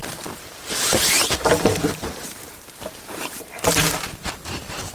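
Rustling and light footfalls of a dog moving over dry twigs and leaf litter, with one sharp crack about four seconds in.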